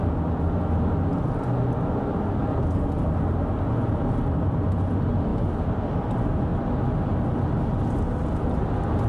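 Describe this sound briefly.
Steady road noise of a car driving on a concrete highway ramp, tyres humming on the pavement, heard from inside the cabin.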